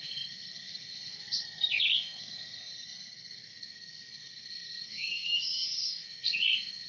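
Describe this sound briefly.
Cucak ranting bird calls used as a lure.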